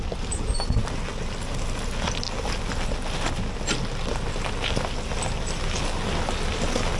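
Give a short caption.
Diesel ute towing an off-road caravan driving slowly over a loose-rock track: a steady low engine hum with tyres crunching on the stones.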